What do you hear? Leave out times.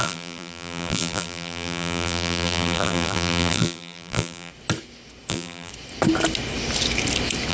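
Wood fire burning in a titanium tent stove.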